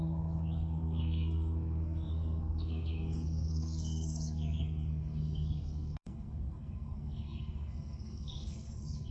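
Songbirds chirping and singing in a busy string of short, varied notes over a steady low hum. The sound drops out for an instant about six seconds in, and the hum is fainter after it.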